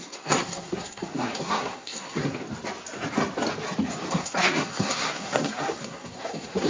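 Great Pyrenees puppy and a bigger dog playing chase: a dense, irregular run of paw thuds and scuffles, with dog sounds mixed in.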